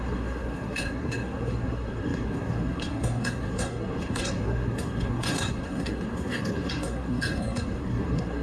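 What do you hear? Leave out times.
Forks and spoons clinking against glass plates while people eat noodles.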